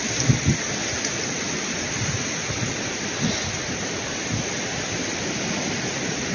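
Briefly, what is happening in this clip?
Small waves and shallow sea water washing over a sandy beach: a steady hiss of surf. A few low thumps of wind buffet the microphone.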